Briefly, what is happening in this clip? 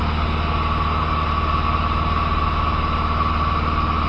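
Cessna 150's Continental O-200 four-cylinder engine and propeller droning steadily in flight, heard inside the small cabin with wind noise over it. Pitch and level hold constant throughout.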